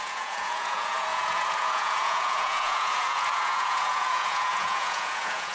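A crowd's mixed noise of many voices together with clapping, growing louder in the middle and easing toward the end.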